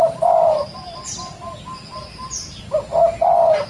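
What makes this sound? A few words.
dove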